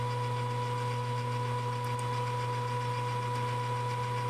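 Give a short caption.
Jet metal lathe running with its chuck spinning: a loud, steady motor and gear hum with a constant whine above it.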